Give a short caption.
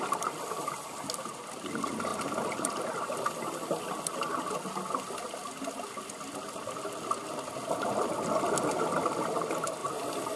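Scuba regulators bubbling as several divers breathe underwater.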